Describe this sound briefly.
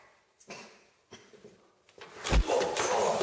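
Four heavy thuds, each a sharp hard impact. Rough scuffling noise runs around the later ones.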